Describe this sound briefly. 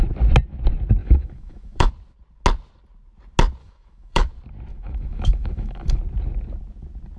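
A handgun firing a string of shots, about sixteen sharp cracks, often in quick pairs, with low rustling movement noise between groups of shots as the shooter moves between positions.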